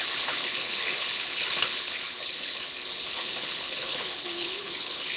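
Galunggong (round scad) frying in hot oil in a wok: a steady sizzle, with metal tongs clicking sharply against the pan twice as the fish is turned.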